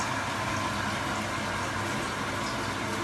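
Chopped onion frying in oil in a stainless steel frying pan, sizzling with small scattered pops, over a steady low hum and hiss.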